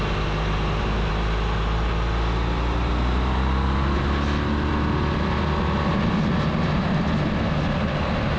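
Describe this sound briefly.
Vehicle engine driving uphill, its note rising and falling with throttle and gear changes, over a steady loud low rumble.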